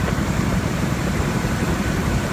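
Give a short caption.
Steady, loud in-flight drone of an MC-130J Commando II's four turboprop engines and the rushing air, heard from aboard the tanker, with a thin steady whine running through it.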